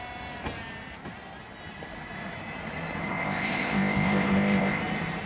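Audi A4 Cabriolet's power soft top folding open: the electro-hydraulic roof pump whines steadily, with a click about half a second in. The running sound then swells louder around three and a half to four and a half seconds in and eases off again as the roof keeps moving.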